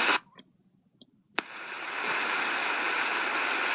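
Eton Elite Executive radio's speaker giving off hissy FM reception, which cuts out to silence under half a second in as the band is switched. A single click follows about one and a half seconds in, then steady static from an empty frequency at the top of the AM band.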